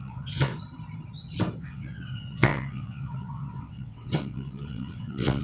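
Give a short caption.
Kitchen knife slicing onion on a wooden chopping board.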